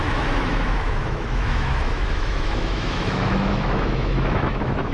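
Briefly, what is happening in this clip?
Diesel engine of a MAN LE280B 4x4 truck pulling away and driving on, its note rising and falling as it gathers speed, heard from a roof-mounted camera with wind buffeting the microphone and tyres hissing on the wet road.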